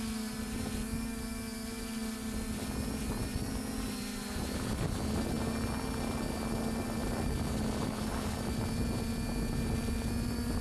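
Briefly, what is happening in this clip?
3DR IRIS+ quadcopter's four electric motors and propellers whining steadily in flight, their pitch wavering slightly as the throttle adjusts.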